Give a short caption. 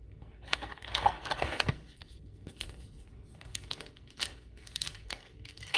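A 2022 Topps Archives baseball card pack's wrapper being torn open and crinkled by hand, in irregular bursts.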